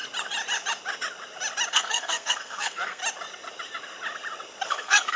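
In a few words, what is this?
babbler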